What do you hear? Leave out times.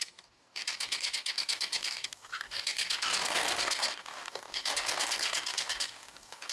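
LEGO Great Ball Contraption module running: plastic Technic gears and lift mechanism clattering in rapid clicking.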